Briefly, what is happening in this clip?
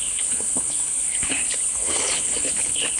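A steady high insect drone runs throughout, over light eating sounds: chewing and soft clicks of chopsticks against a rice bowl.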